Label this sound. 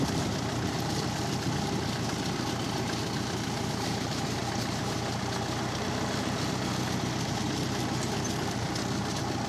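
tractor engine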